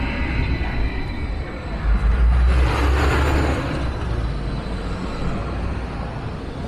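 Sirietto tram running close by in the street: a low rumble with a hiss and a high whine that swell about two and a half seconds in, then fade.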